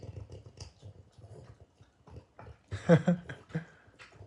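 French bulldog crunching a piece of raw cucumber, a rapid run of short wet crunches. A brief, louder sound about three seconds in.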